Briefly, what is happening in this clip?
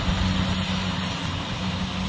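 Rice combine harvester running steadily as it cuts ripe rice, a constant low engine hum.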